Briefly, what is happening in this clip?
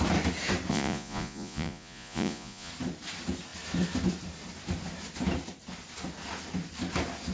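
Cloth wiping the inside of a clear plastic storage tub: irregular rubbing and light knocks of the plastic.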